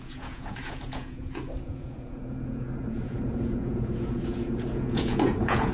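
A low steady hum of several held tones that slowly grows louder, with a few sharp knocks or clatters about five seconds in.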